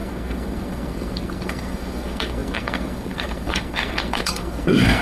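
Plastic water bottle being handled: scattered light clicks and crackles. Near the end comes one short, loud rush of noise.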